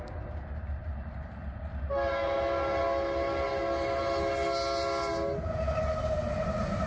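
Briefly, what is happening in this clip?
Union Pacific GE C44AC locomotive's multi-chime air horn sounding long blasts, the chord dropping lower as the lead unit passes. Under it, the locomotives' engines and wheels rumble past with the clatter of rail joints as the consist rolls by.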